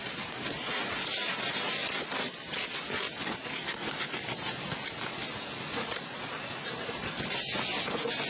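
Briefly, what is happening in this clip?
Close handling sounds of vine being wound and tied around bamboo posts and palm-leaf wall panels.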